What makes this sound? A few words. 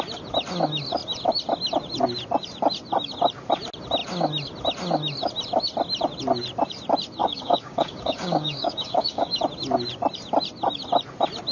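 chicken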